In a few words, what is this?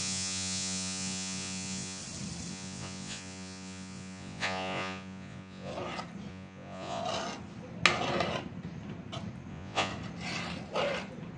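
sizzling tempering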